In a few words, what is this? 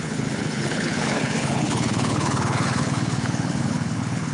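engine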